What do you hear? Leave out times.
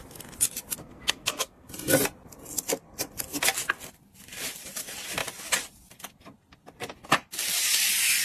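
Close handling of a new turntable and its packaging: rustling of plastic and foam wrapping, with frequent clicks and taps as parts are handled.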